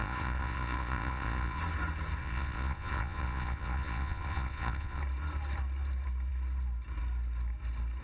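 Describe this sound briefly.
Engine of an off-road vehicle running while it crawls over rock.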